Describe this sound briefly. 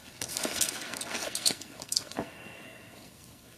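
Nylon fabric of a military butt pack rustling as it is turned over in the hands, with a few sharp clicks from its metal strap buckle and fittings. The rustling comes in two spells.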